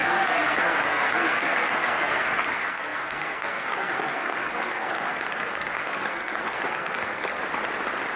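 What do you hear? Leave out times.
Sustained applause from a large audience in a standing ovation.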